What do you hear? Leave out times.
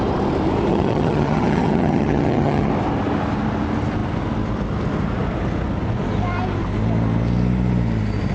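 Roadside traffic on a busy city street: a steady wash of passing cars and motorbikes.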